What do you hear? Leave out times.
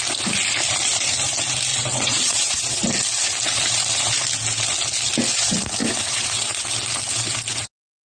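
An egg frying in a Dreepor electric cooker's non-stick pan: steady sizzling and crackling with frequent sharp pops, over a low steady hum.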